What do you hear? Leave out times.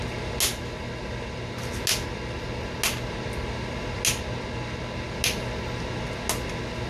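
Knapping a stone point.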